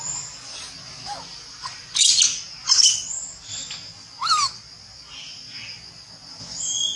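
Young macaques wrestling and giving short, high-pitched screeches, a pair of loud ones about two seconds in and again about three seconds in, then a brief rising-and-falling squeal about four and a half seconds in. A steady high insect drone runs underneath.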